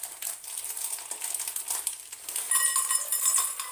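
Roasted chickpeas and jaggery poured from a plastic bag into a steel bowl: a dry rattle of many small clicks with crinkling plastic. About two-thirds of the way through it gets louder and the steel bowl rings as the grains strike it.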